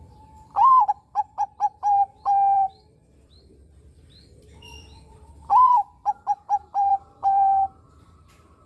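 A zebra dove (perkutut), a Bangkok–local crossbred, sings its cooing phrase twice. Each phrase is a rising-and-falling opening note, four quick clipped notes, then a long held lower note.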